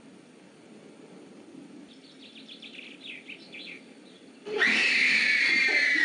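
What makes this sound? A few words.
child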